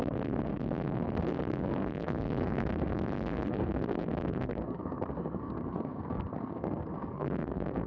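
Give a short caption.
Wind rushing over the microphone of a camera moving at about 25 mph, a loud steady rumble with crackly buffeting and some road noise.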